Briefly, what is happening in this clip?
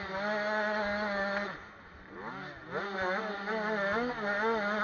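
Motocross bike engine under hard riding, its pitch rising and falling as the throttle is opened and closed.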